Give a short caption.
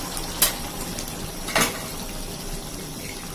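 Pot of bottle-gourd and chicken curry simmering, a steady bubbling hiss.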